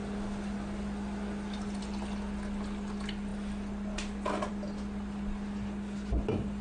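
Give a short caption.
Chicken curry in a saucepan bubbling and hissing as it heats, over a steady low hum.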